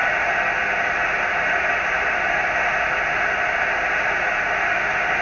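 Steady hiss and static from an amateur radio receiver tuned to the CAS-3F satellite's CW beacon frequency, with no beacon signal coming through: the satellite is not yet heard.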